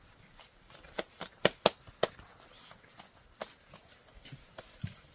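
Flatbread dough being slapped and flipped between bare palms to stretch it thin. There is a quick run of about five sharp slaps between a half and two seconds in, then two more spaced-out slaps later.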